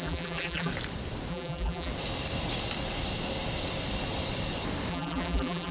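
Handfuls of napa cabbage dropped into a pot of broth, giving a few small splashes and wet squishes in the first few seconds over a steady low hiss.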